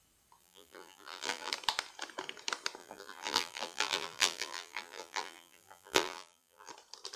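Metallised anti-static bag crinkling and rustling as it is cut open around a graphics card, a dense run of small crackles with one sharper click near the end.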